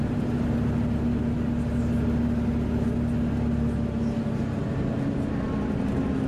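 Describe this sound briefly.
Volvo B7TL bus's six-cylinder diesel engine and its hoover-like cooling fan, heard from inside the moving bus as a steady drone.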